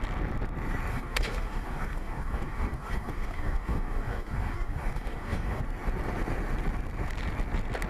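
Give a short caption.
Steady rush of wind and road noise on a camera riding a road bicycle at speed over asphalt, with a deep rumble and a few faint clicks.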